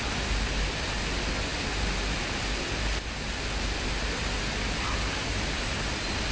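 Steady, loud hiss with a low rumble underneath, with a brief dip just under three and a half seconds in.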